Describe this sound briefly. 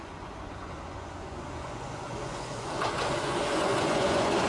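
Keihan 600 series electric train passing close by, wheels clattering over the rails.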